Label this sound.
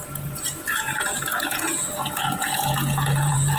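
pouring liquid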